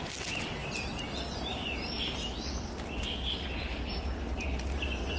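Several small birds chirping and calling in short, quick phrases over a steady low background rumble, with a few brief rustling clicks near the start.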